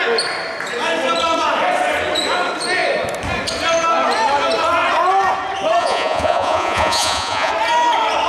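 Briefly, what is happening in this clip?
A basketball being bounced on a wooden gym floor during live play, with the indistinct voices of players and spectators throughout, in a reverberant hall.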